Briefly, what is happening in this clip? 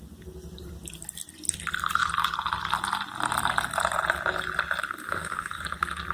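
Coffee poured from a vacuum flask into a ceramic cup.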